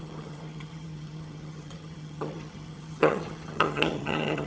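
A metal door handle and its long backplate clicking and rattling as they are handled and offered up to a uPVC door, over a faint steady hum. Two single clicks come about two and a half and three seconds in, then a short run of metallic clicks near the end.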